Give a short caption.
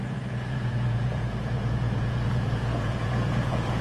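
Diesel engines of a passenger multiple-unit train running steadily alongside the platform: a low engine hum with a deep rumble beneath and a thin, steady high whine.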